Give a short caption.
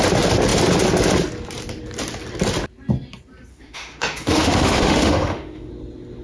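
Wrapping paper crinkling and rustling on a gift box as it is handled, in three bursts.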